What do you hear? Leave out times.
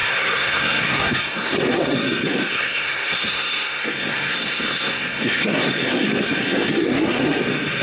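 Baldwin 2-10-0 steam locomotive drifting in slowly and stopping.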